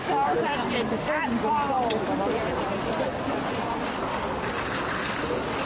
Paris, the Louvre, waiting queue
Passing the queue which lines up for the ticket counter for the museums of the Louvre, there appears a wide range of different languages amidst the waiting tongues. Language learning means, at first, listening. Lost efforts, if you try here, but a bewildering phonetic scene.